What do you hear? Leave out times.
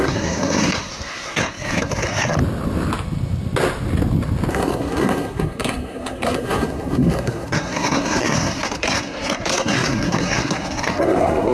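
Skateboard sounds: sharp clacks of tail pops and board landings.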